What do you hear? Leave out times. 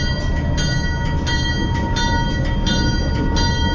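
Narrow-gauge passenger car rolling along, its wheels clacking and rumbling over the rail joints.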